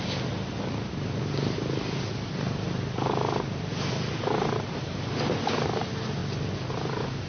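Domestic cat purring steadily while being petted, faint and low, with a few brief louder noises over it from about three seconds in.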